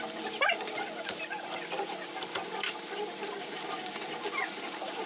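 A short pitched animal call about half a second in, bird-like, over a faint steady hum, with a few faint clicks later on.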